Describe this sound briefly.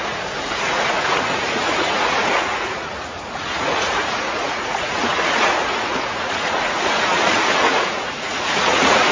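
Sea surf.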